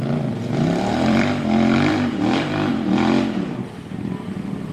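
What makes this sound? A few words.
UTV engine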